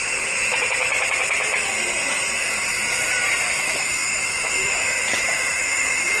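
Night insects chirring steadily in a high-pitched, even drone. About a second in comes a short fast run of about ten chirps a second that lasts about a second.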